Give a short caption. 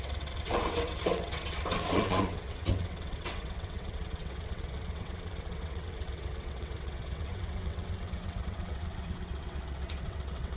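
Bulldozer's diesel engine running with a steady low rumble.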